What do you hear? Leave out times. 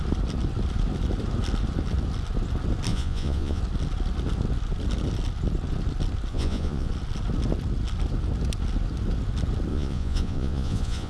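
Wind rushing over the microphone of a bike-mounted camera at road-bike speed, about 17 to 20 mph, mixed with the rumble of road-bike tyres rolling on a concrete path. A few faint ticks come through the steady noise.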